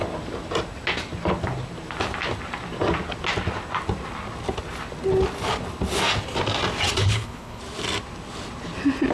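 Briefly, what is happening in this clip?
Husky puppy chewing and tearing at a cardboard box.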